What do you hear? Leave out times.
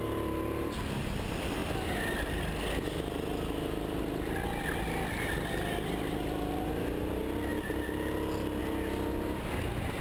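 Go-kart engine heard from on board under racing load.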